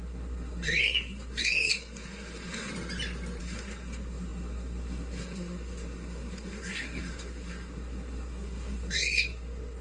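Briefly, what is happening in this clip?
Industrial sewing machine running steadily with a low motor hum as it stitches binding onto fabric. Over it a bird gives about seven short, sharp rising chirps, the loudest sounds, in small clusters.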